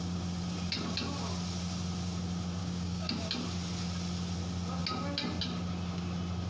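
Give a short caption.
Chicken in sauce sizzling and bubbling in an iron wok over a gas flame, over a steady low hum.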